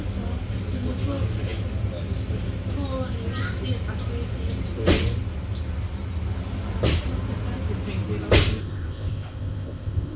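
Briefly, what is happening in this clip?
Steady low rumble of a Volvo B5LH hybrid double-decker bus standing at a stop, heard from inside on the top deck.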